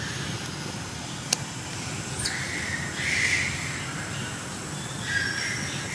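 Outdoor ambience: a steady low background noise with a few faint, short high chirps in the middle and near the end, and one sharp click a little under one and a half seconds in.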